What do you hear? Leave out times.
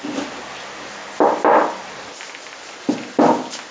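Short wooden knocks, mostly in pairs with one single knock, as the sabre's wooden hilt is handled and set down on a wooden workbench while stain is brushed on.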